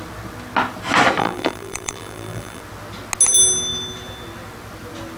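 Small parts and a tool handled against a sheet-metal amplifier chassis: rustling and a few sharp clicks, then one bright metallic clink with a brief high ring about halfway through.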